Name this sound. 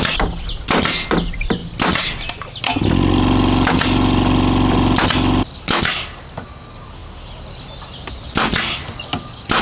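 air compressor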